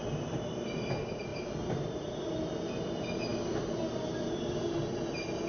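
Amtrak Amfleet passenger coaches rolling past along the platform track: a steady, heavy rumble of steel wheels on rail. Thin, high wheel squeals come and go over it, one wavering squeal standing out near the end.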